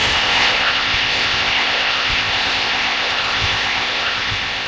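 Steady hiss of water running from a wall tap, with a sharp click near the end.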